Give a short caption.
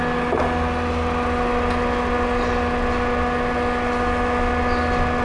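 Small electric desk fan running steadily: a whirring motor hum with a steady tone.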